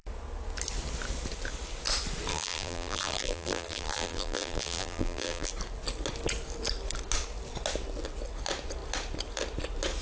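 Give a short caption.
Close-miked crunching, snapping and chewing of hard corn-cob-shaped candy, with many sharp crunches and two longer crackling stretches.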